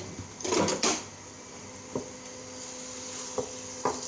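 Pork patty frying in hot olive oil in a frying pan, a steady sizzle, while utensils clatter against the pan: a cluster of knocks about a second in, then a few single knocks.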